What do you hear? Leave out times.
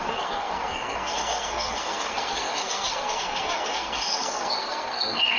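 Steady rush of falling water.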